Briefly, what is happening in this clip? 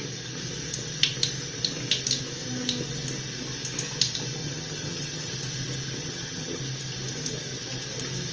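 Bathroom tap running steadily into a sink.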